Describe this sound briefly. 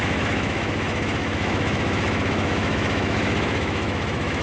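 Boat engine running steadily at constant speed, close by and loud, with a low, even drone.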